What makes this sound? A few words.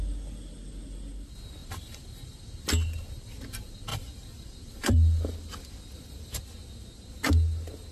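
wood strikes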